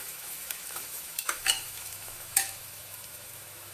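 Sliced onions sizzling in oil in an aluminium pressure cooker as a long steel ladle stirs them, with a few sharp metal clinks of the ladle against the pot. The loudest clink comes about two and a half seconds in.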